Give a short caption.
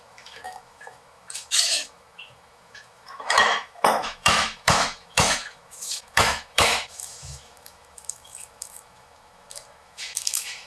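A kitchen cleaver striking a wooden cutting board in short runs of cuts.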